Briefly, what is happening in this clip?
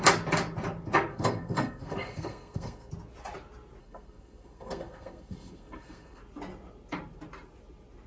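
Sheet-metal clicks, knocks and rattles of a Comfort Zone garage heater and its ceiling mounting bracket as the heater is hung and the bracket's knob is turned by hand.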